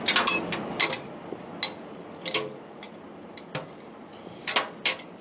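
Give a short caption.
Metal clinks and taps of a wrench on a nut and steel bracket as a sunshade mounting bolt is snugged up against a tractor's sheet-steel fender, a dozen or so sharp, irregular clicks with pauses between, over a steady background noise.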